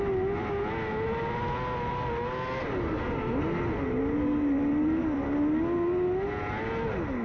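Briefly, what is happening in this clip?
Micro sprint car's engine heard onboard at racing speed.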